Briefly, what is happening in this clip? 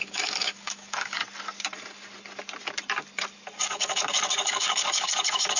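A hand blade shaving a wooden strip in rapid back-and-forth strokes, coming in several runs with short pauses between them.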